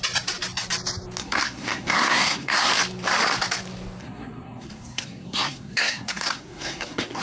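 Trowel scraping across fresh wet concrete on an old concrete floor, pushing off and smoothing the excess. Several longer scraping strokes in the first half give way to shorter, sharper scrapes and taps later on.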